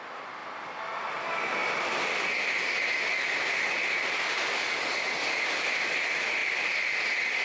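Hankyu 1300-series electric train running past close by. Its noise builds over the first two seconds to a loud, steady rush of wheels on rail, with a high squeal riding on top.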